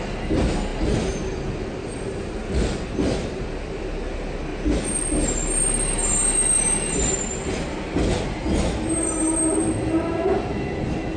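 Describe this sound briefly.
Hong Kong double-decker electric tram running on street rails, heard from its upper deck: a steady rumble broken by frequent short knocks from the wheels over the track.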